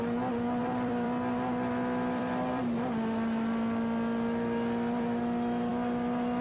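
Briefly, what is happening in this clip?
K24 four-cylinder engine of a Honda Integra DC2 Type R heard from inside the cabin, running at high, fairly steady revs that climb slowly.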